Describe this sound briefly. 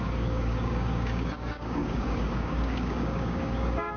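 Samsung wheeled excavator's diesel engine running steadily under load with a pitched whine over it as the machine digs dirt and loads a dump truck.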